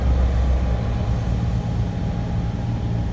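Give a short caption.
Porsche Cayman GT4's flat-six engine idling steadily.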